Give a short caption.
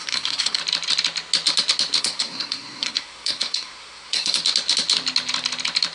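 Computer keyboard typing in quick runs of keystrokes.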